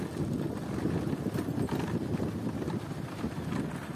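Bullock cart rolling along a dirt track behind a pair of trotting bulls: a steady low rumble with wind noise on the microphone.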